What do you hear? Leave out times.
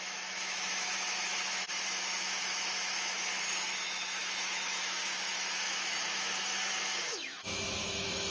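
DeWalt DWE7485 table saw running steadily, its blade teeth set just above the table taking a shallow cove cut as a pine block is slid slowly across it at an angle.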